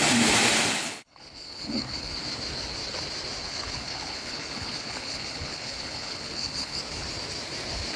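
Small waterfall rushing into a rock pool, a steady loud rush that fades out about a second in. It gives way to a faint outdoor background with a steady high-pitched insect buzz.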